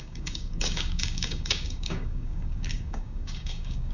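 Small plastic soy sauce packet crinkling and being torn open by hand: an irregular run of small sharp crackles and clicks.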